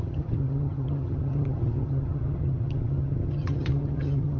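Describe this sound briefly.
Steady low rumble of a car's engine and road noise heard from inside the cabin while driving, with a few changes in the engine note and scattered faint clicks.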